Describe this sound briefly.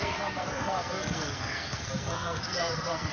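Basketball game sounds on a hardwood court: a ball bouncing in scattered knocks amid a constant murmur of indistinct voices from players and spectators.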